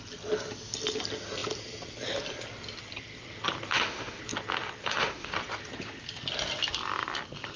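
Ice water being drunk from a glass mason jar: ice cubes clink against the glass between gulps and small slurps, with the sharpest clink about halfway through.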